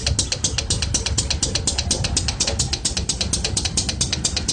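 A factory machine running with a rapid, even clatter of about eight strokes a second over a steady low rumble.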